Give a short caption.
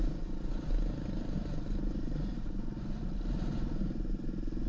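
Dirt bike engine running with a steady low rumble.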